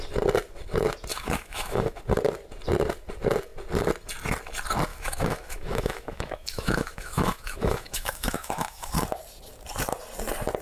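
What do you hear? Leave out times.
Teeth biting and crunching hard frozen purple ice bars, picked up close on a clip-on microphone.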